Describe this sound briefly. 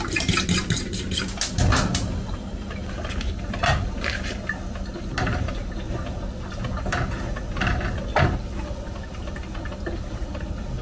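Fork clinking and scraping against a ceramic bowl as eggs are beaten, in quick irregular strokes.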